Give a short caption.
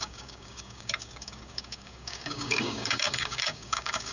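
Steel gears, a bearing and a cover plate from a geared-head drill press gearbox handled during disassembly: irregular clinks, clanks and knocks of metal parts against each other and the gearbox housing, a few louder knocks among them.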